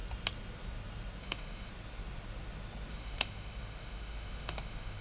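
Four sharp, separate computer mouse clicks a second or more apart, over a steady low electrical hum.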